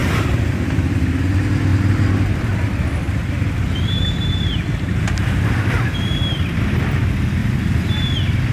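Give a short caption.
Quad bike (ATV) engines running at low speed in a convoy, a steady low engine drone close to the microphone.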